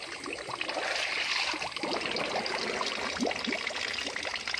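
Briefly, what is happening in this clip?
Shallow muddy stream water trickling and sloshing, with many small rustles and clicks as the grass and weeds at the water's edge are pushed aside.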